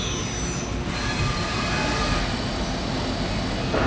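Mori Seiki DuraVertical 5100 CNC machining center running: a high spindle whine falling in pitch as the spindle slows, fading within the first half-second, then steady machine running noise, and a loud short burst of noise about four seconds in as the machine changes from the drill bit to the next tool.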